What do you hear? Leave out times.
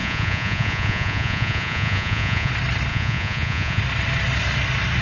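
Heavy diesel engine running steadily.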